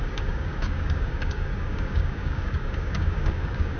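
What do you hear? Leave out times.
Small clicks, taps and rattles of a screwdriver, screws and plastic housing parts being handled as a portable suction aspirator is taken apart. A steady low hum runs underneath.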